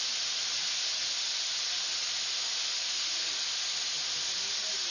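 Steady, loud hiss of shredded ash gourd sizzling in a hot pot as it is tipped in from a plastic basket.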